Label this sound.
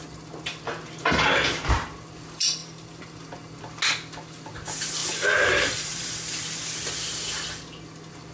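cookware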